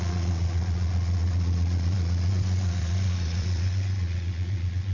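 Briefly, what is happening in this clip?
Amtrak GE Genesis diesel locomotive pulling a passenger train out of the station, its engine running with a deep steady rumble.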